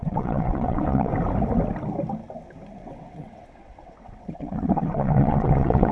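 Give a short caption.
Scuba diver's exhaled air bubbling out of the regulator underwater in a steady breathing rhythm.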